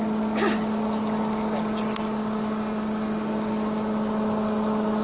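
A steady mechanical hum held on one pitch, with a single sharp click about one and a half seconds in.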